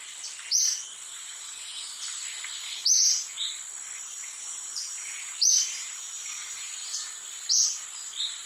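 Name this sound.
bird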